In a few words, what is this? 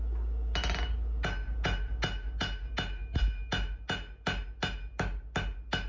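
hammer on anvil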